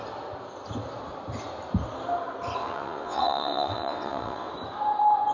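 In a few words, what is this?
basketball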